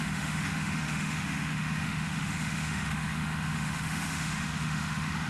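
Diesel engines of rice combine harvesters cutting rice, together with a tracked grain carrier, running steadily with a constant low hum.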